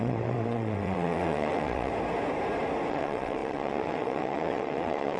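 Aircraft engine heard from the cockpit, its drone falling in pitch and dying away about a second in, as an engine being shut down in flight. A steady rush of airflow noise is left.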